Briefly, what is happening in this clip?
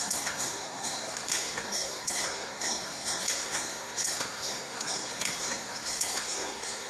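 Automatic drip coffee bag packing machine running.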